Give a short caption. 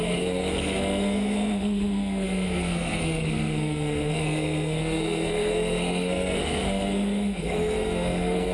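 Ford Escort Mk2 rally car's 2.4-litre Pinto four-cylinder engine driven hard, heard from inside the cabin. Its pitch climbs and drops back again and again as the car is driven flat out through the gears and corners.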